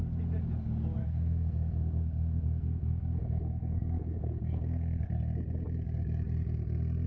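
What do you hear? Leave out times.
Mitsubishi Lancer Evolution's turbocharged four-cylinder engine idling steadily with exhaust smoking.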